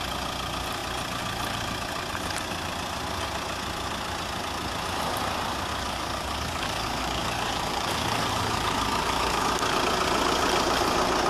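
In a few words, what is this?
diesel engine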